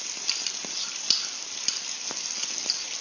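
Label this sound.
frying food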